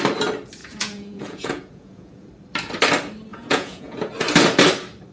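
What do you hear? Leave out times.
Kitchen utensils clattering against each other and the wooden drawer as they are rummaged through and lifted out: a string of sharp knocks and rattles.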